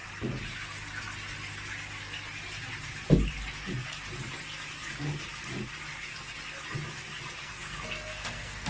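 Aquarium water: a steady rush of flowing water with irregular low gurgling bubbles as a mesh net is lowered into the tank, and one louder knock about three seconds in.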